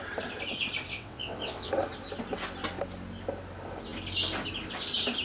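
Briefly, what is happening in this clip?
Birds calling in short repeated notes over a low steady hum.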